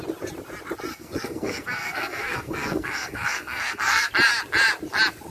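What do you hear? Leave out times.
A mixed flock of farmyard geese, ducks and chickens calling together while being fed, with repeated honking and quacking.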